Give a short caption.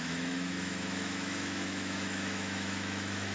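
2009 Ford Ranger's 3.0-litre four-cylinder turbo diesel idling steadily, heard from the cab.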